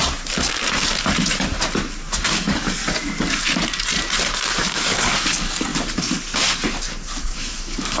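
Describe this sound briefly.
Thin, dry sheets of homemade flatbread crackling and rustling as they are lifted, folded and stacked by hand.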